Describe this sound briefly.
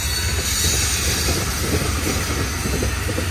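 Freight cars of a Norfolk Southern train rolling past over the rails: a steady rumble with high-pitched wheel squeal.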